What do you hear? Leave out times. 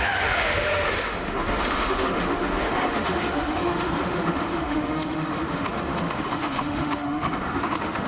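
Traxxas TRX4 RC crawler's brushed electric motor and geared drivetrain whining as it crawls over rough ground, the pitch rising and falling with the throttle, with scattered sharp clicks.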